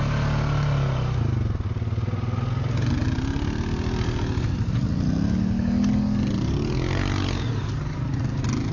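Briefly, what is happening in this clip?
ATV engine running under load through mud, its pitch rising and falling again and again as the throttle is worked.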